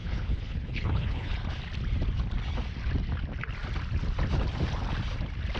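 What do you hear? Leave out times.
Wind buffeting the microphone over the repeated splash of a double-bladed kayak paddle dipping into choppy water.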